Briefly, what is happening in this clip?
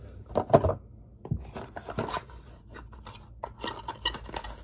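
Hard plastic parts of a Clarisonic facial cleansing brush being handled and fitted together: scattered sharp clicks and knocks.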